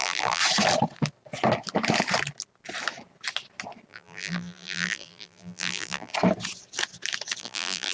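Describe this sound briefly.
Trading-card box and its sealed wrappers being torn open and crinkled, with cards handled, in irregular bursts of rustling and small snaps.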